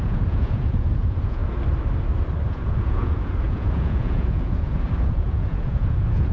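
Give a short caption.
Steady low wind rumble buffeting the microphone of a camera on a moving bicycle, with the rush of riding along an asphalt road.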